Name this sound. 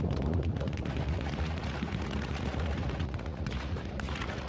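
gunfire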